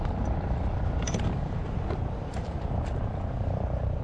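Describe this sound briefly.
A low, steady engine drone.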